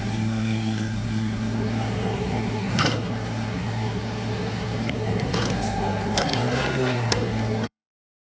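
Toyota 7FGCU18 forklift engine running steadily, with a single click about three seconds in and the engine note sagging and recovering briefly near the end. The sound cuts off abruptly about a second before the end.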